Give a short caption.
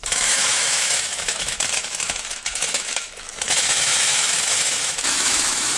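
Dry elbow macaroni pouring out of plastic packets onto a heap.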